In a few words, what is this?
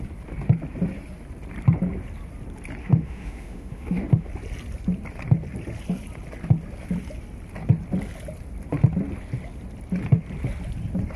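dragon boat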